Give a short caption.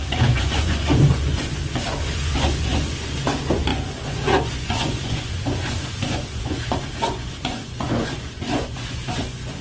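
Metal spatula scraping and knocking against a metal wok as a thick blended spice paste is stir-fried, over a steady sizzle.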